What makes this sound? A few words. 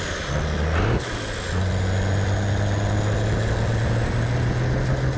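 diesel engine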